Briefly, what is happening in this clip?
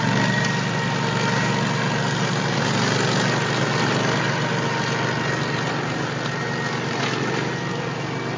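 Orec Rabbit RM980F 4WD ride-on brush mower running steadily under load as its deck cuts through tall, dense weeds, with a steady high whine over the engine.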